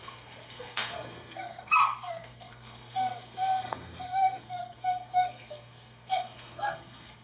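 German Shepherd puppy, four weeks old, whimpering: a run of short, high whines, about two a second. There is a sharp knock about a second in and a louder yip a second later.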